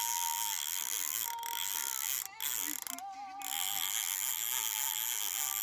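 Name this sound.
fishing reel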